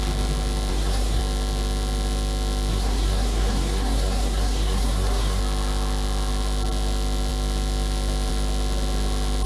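Steady electrical mains hum: a low drone with a stack of higher overtones, unchanging throughout.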